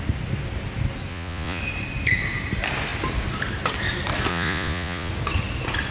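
Badminton rally: sharp cracks of rackets hitting the shuttlecock about once a second, with short squeaks of court shoes between them. A low steady hall rumble runs underneath.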